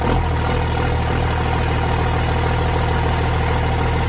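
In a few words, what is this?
diesel engine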